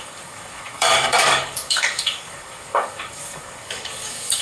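A metal utensil clattering against a deep-fryer pot: a few sharp clinks, the loudest a double clatter about a second in. Hot oil sizzles faintly underneath.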